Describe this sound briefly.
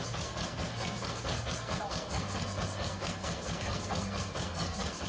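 Engine of a small truck-mounted water-well drilling rig running steadily, with a fast, even chugging pulse.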